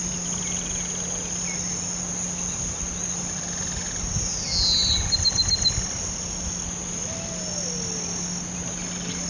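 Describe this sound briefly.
Tropical wetland ambience: scattered short bird chirps.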